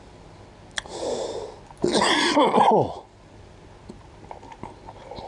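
A man's short cough-like vocal burst, about a second long with falling pitch, after a breathy sound; a couple of light clicks come earlier.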